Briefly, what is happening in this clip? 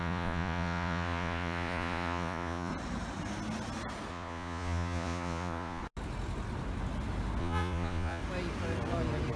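Street traffic noise from cars and vans passing on town roads, in several short clips joined by abrupt cuts and louder after the first cut.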